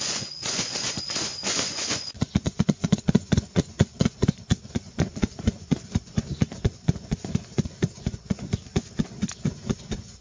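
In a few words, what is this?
digging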